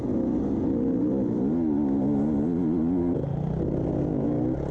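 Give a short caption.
Dirt bike engine running close up, under load on a rough hill climb, its revs rising and falling continually.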